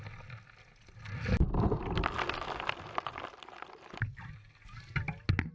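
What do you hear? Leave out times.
Creek water splashing and gurgling right at the camera, which is held at the waterline. A few sharp knocks come from handling, and the sound changes suddenly several times where short clips are joined.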